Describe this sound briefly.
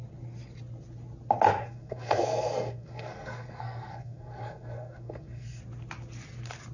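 Hands unpacking a cardboard sunglasses box.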